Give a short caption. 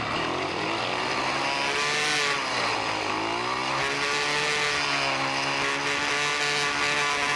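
Speedway motorcycle's single-cylinder 500 cc methanol engine at racing throttle, heard from a camera on the bike, its pitch rising and falling through the turns.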